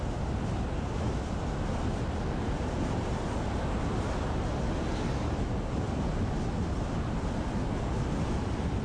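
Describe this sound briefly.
Steady rush of wind buffeting the microphone, over the low road noise of a moving car.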